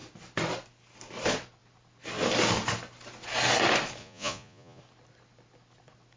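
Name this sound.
cardboard box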